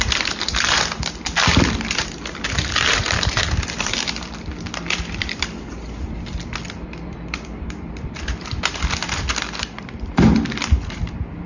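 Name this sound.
foil wrapper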